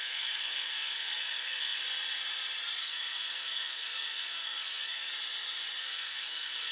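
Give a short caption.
Wainlux L6 diode laser engraver cutting EVA foam: the gantry's stepper motors whine, the pitch wavering as the head traces curved outlines, over a steady hiss.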